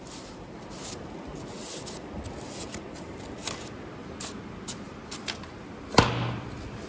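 Handling of a small plywood paper-airplane launcher: paper and wood rubbing with scattered light clicks over a steady hiss, and one sharp knock about six seconds in.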